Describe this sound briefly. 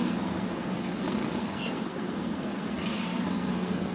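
A 15-year-old domestic cat purring steadily and continuously while being massaged on a lap.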